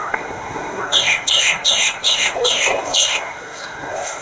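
A bird calling a quick run of about seven short, high chirps, each sliding down in pitch, about three a second, then stopping.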